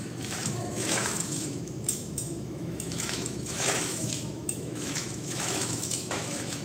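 A hand mixing and squeezing shredded cabbage with gram flour, rice flour and egg in a steel bowl, in repeated uneven strokes.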